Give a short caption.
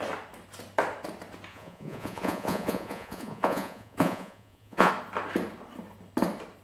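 Handling noise from a hard plastic tool case: irregular knocks and scrapes as a plunge saw is lifted out and its suction hose is pulled free and gathered up.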